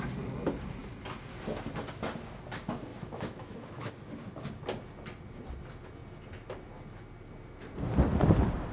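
Scattered light knocks and clicks of footsteps and handling in a small room, roughly two a second and fading, then a short louder rustle near the end.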